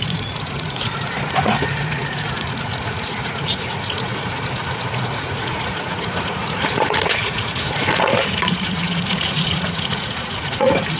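Fried chicken wings being tipped into a pan of simmered sauce and stirred: soft wet stirring over the simmer, broken by a handful of sharp knocks, the loudest about seven and eight seconds in.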